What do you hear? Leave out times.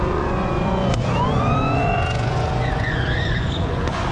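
Car engines running loud and steady, with high squeals that slide up and down in pitch.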